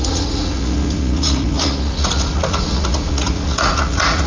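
Light, scattered clicks and taps of a screwdriver and small screw against the metal shield and plastic case of a Coleco Adam Data Drive as the screw is fitted, with two sharper clicks near the end, over a faint steady hum.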